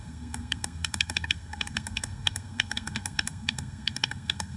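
Snow Wolf 200 W box mod's adjustment button clicked over and over in quick succession, a run of small sharp clicks several a second starting about half a second in, as the wattage is stepped down toward 40 W.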